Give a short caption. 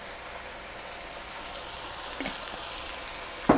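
Browned ground veal and Italian sausage sizzling in a stainless steel pot as jarred tomato sauce is poured over it.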